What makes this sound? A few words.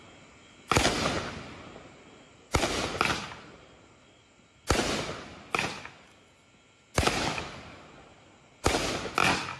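fireworks cake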